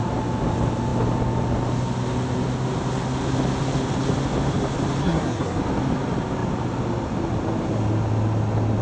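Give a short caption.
Motorcycle engine running steadily at cruising speed, mixed with wind rush on the microphone and tyre hiss on a wet road.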